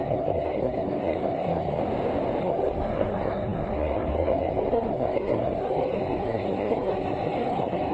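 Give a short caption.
Loud, steady wind rushing over an action camera's microphone in flight on a tandem paraglider.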